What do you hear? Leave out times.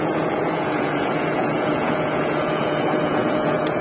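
Diesel engines of a Mahindra tractor and a backhoe loader running steadily at close range, a dense even mechanical hum with a faint steady drone.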